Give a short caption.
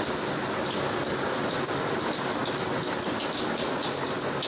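Running shower: a steady spray of water splashing in a shower stall, with a fine patter of drips and splashes through it.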